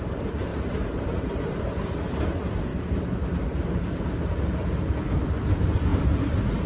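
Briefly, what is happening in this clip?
Vintage R1/R9-series subway cars running through the tunnel, heard at the car end by the between-car gangway.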